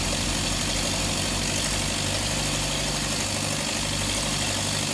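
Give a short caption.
A heavy engine running steadily with a constant low drone and an even hiss over it.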